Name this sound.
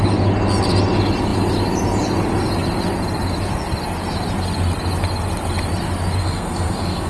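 diesel locomotive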